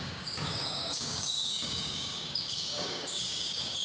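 Basketball bouncing on a wooden gym court during play, with repeated short, high-pitched squeaks from players' sneakers.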